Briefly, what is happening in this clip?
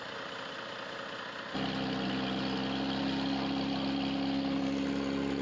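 Car engine idling steadily, heard from under the car at an exhaust pipe whose break at the catalytic converter and resonator has been sealed with heat-wrap tape and a clamp. The exhaust sounds like it is running without a leak.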